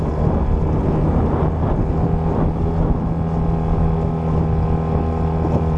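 Outboard motor of a small aluminium jon boat running steadily at cruising speed, with a constant engine tone. Wind buffets the microphone and choppy water rushes past the hull.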